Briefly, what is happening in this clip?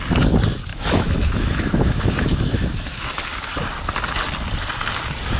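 Mountain bike descending a dirt singletrack: tyre noise and rattling of the bike over roots and stones, with wind buffeting the microphone in surges.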